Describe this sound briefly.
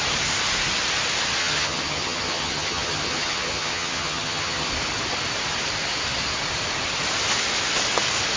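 Rainforest ambience: a steady, even rain-like hiss, with a faint high steady tone and a few soft knocks and rustles.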